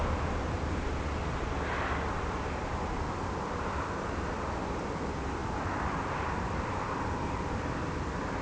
Lithuania, from Vaikutenai mound
just distant traffic from an ancient mound